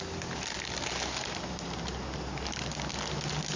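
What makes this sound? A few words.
plastic bag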